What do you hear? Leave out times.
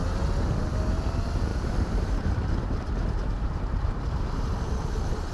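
Electric kart motor at race speed.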